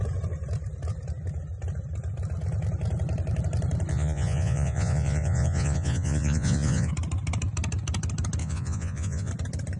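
Custom Harley-Davidson chopper's V-twin engine running with a fast, uneven exhaust beat as the bike moves off at low speed.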